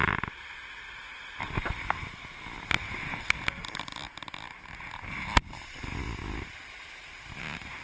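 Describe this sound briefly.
Splashing and gurgling of a small creek cascade close to the microphone, with many sharp clicks and knocks and two louder surges of rushing water.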